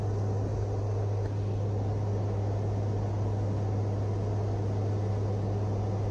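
Aircraft cabin drone: a steady low engine hum under an even rushing noise, heard from inside a plane.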